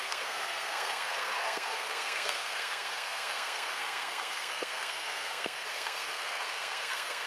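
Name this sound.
rain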